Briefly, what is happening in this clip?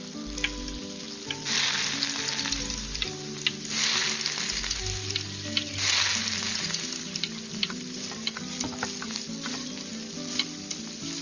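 Steady crackling hiss of food sizzling in hot oil.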